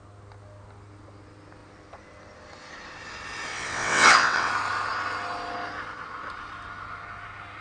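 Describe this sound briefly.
Traxxas Slash 4x4 RC truck, with a Castle 2200kV brushless motor and Mamba Monster 2 ESC on 6S, passing at high speed.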